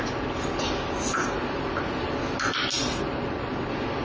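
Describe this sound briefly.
Light clicks and taps of a plastic toy tea set and beads being handled: a scattering of short, sharp clinks, some in quick pairs, over a quiet room background.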